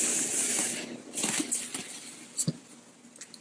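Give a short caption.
A dog's paw and claws scraping and tapping on a hardwood floor as it reaches into the gap under a door.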